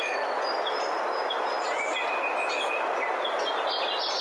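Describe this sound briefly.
Birds calling over a steady forest hiss.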